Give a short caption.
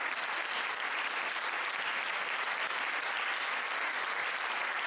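Audience applauding: dense, steady clapping from many hands that keeps up evenly throughout.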